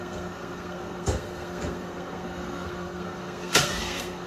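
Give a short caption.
A steady low hum.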